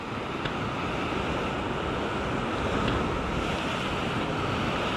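Sea surf washing and breaking against shore rocks in a steady rush, with wind on the microphone.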